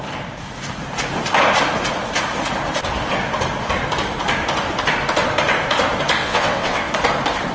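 Wet string mop swishing and slapping across a smooth hard floor, mixed with shoe steps. It gets louder about a second in, a quick run of clicks and knocks over a wet scrubbing hiss, and eases off near the end.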